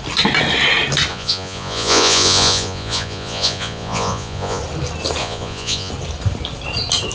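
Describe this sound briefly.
People eating rice and curry with their hands from steel plates: many small wet clicks and smacks of fingers mixing food and mouths chewing.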